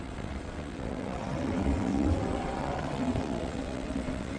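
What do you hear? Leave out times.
Motorcycle engine running on the move through town traffic.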